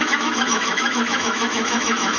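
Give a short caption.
Sieg X2.7L benchtop milling machine cutting metal: a dovetail cutter running along the side of a block in the vise, a steady cutting noise with a fine even rhythm over the spindle's hum.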